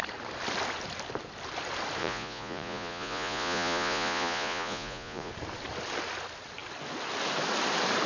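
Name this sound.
sea waves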